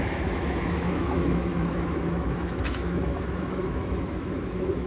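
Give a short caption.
Road traffic on the adjacent multi-lane road: a steady low rumble of car and truck engines and tyres.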